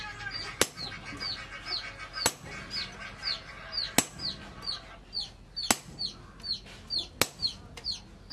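Hammer blows on a hot chisel cutting into red-hot steel on the anvil, one sharp ringing strike about every second and a half to two seconds. Between the blows, chickens cluck and peep rapidly.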